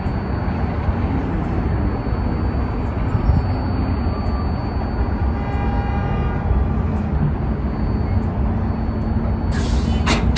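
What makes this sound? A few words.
subway train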